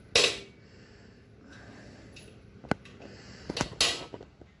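Metal tool clatter: a half-inch 12-point socket and breaker bar being fitted and worked on the cylinder head bolts of a Harley-Davidson XR1200. Two short loud clanks, one about half a second in and one about four seconds in, with a sharp click between them.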